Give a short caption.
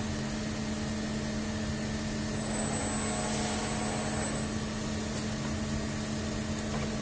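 Neway PM30120MS gantry machining center running with a steady electrical hum.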